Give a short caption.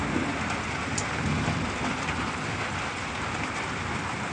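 Steady rain falling during a thunderstorm.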